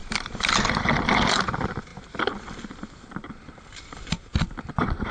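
Footsteps rustling through deep dry fallen leaves, with a loud burst of rustling about half a second in and a few sharp clicks, like twigs snapping, near the end.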